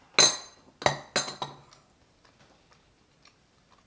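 Ceramic coffee cups set down on ceramic saucers: one sharp clink with a short ring about half a second in, then three quicker clinks a second later.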